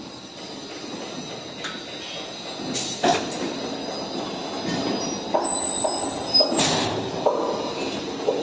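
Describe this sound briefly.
Electric rebar bending machine running while a bundle of steel TMT bars is bent: a steady mechanical whir with brief high metal squeals and several sharp clanks of steel bars.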